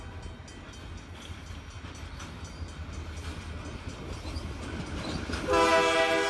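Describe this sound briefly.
CP Rail SD40-2 diesel locomotive's air horn sounding three blasts.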